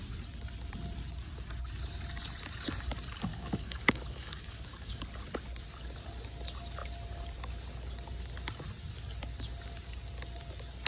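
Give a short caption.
Floodwater splashing and sloshing as hands pull wet leaves and debris out of a clogged street drain, in bursts over a steady low rumble, with scattered sharp clicks.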